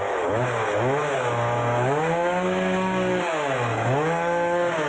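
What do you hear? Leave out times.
Stihl MS 170 two-stroke chainsaw engine being revved.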